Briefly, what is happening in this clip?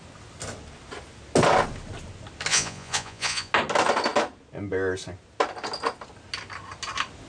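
Scattered metallic clicks and clinks of a Mosin-Nagant bolt-action rifle being worked by hand, with cartridge brass clinking, as the action is cleared after a misfire from a light firing-pin strike, which the owner puts down to a weakened firing pin spring.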